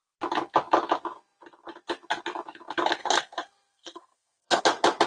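Metal fork stirring a thick flour-and-water dough starter in a plastic container, clicking and scraping against the container's sides in quick runs of strokes with short pauses between.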